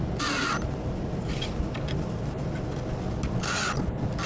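Cordless drill driving long screws down through a wooden end panel into the bed rails. The motor runs steadily, with four short, louder spells as the screws bite into the wood.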